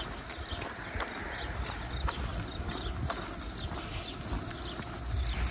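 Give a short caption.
Crickets chirping in a steady, continuous high trill.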